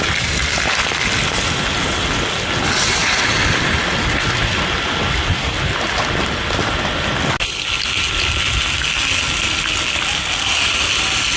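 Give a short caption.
Duck meat sizzling on a hot stone over a wood fire: a steady sizzle with a few faint crackles.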